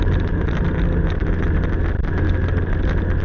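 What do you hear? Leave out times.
Snowmobile engine running steadily at trail speed, loud and close, a continuous drone with a heavy low rumble whose pitch drifts slightly now and then.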